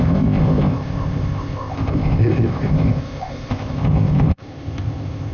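Bambu Lab X1 Carbon 3D printer running a print: its motors and moving toolhead make a steady mechanical hum with short whirring chirps. The sound cuts off abruptly about four and a half seconds in, leaving a quieter steady background noise.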